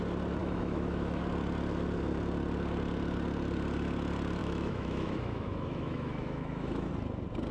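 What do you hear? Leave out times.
Small petrol engine of a motorized snowboard (motodoska) running at a steady speed under way, its note holding constant.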